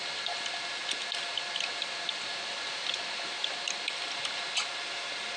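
Computer keyboard typing: about twenty quick, irregular key clicks, the last and one of the loudest about four and a half seconds in, over a faint steady hiss.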